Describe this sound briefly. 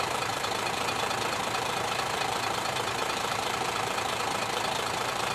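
Diesel engine of a CR70 railcar idling steadily while the car stands still, heard from its open side window.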